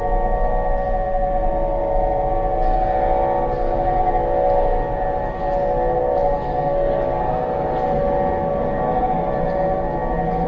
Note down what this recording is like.
Inside the center hall of the bridge. The sound of a mechanic installation by the artist group "Therapeutische Hörgruppe Köln" during the Brueckenmusik 2013. soundmap nrw - social ambiences, art spaces and topographic field recordings/